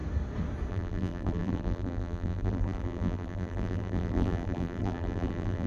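Steady low rumble of a Long Island Rail Road M7 electric commuter train running in on the rails as it approaches the platform.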